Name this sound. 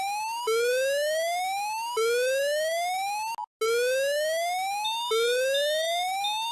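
fire alarm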